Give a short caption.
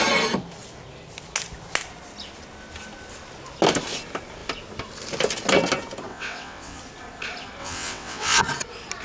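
Outdoor food-prep sounds.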